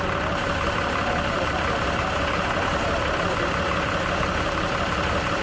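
Farm tractor engine idling steadily close by.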